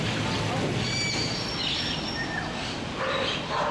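Outdoor ambience: a steady background hiss with a few short bird chirps, and faint voices near the end.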